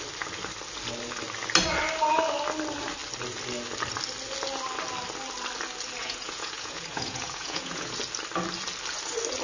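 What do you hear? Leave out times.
Marinated chicken pieces sizzling and crackling in hot oil in a frying pan, with a steel spoon turning them over.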